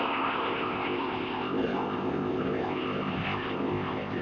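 Loud, steady jet noise from an F-22 Raptor's two Pratt & Whitney F119 engines as the fighter flies its display overhead.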